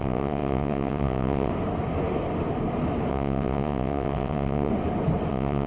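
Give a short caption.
Metro train running steadily through an underground tunnel, heard from inside the carriage as a continuous loud rumble and rush of wheels and motors with no break.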